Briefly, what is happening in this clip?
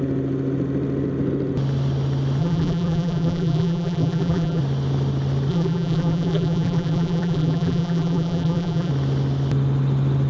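Fast floodwater rushing, a steady noise.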